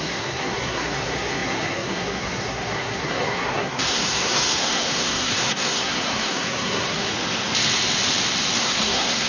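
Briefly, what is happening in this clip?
Steady machinery noise of a robotic car-body welding line, with a faint steady whine.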